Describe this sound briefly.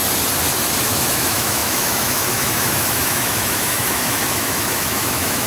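Steady rush of water from small waterfalls and cascades pouring over rocks into pools.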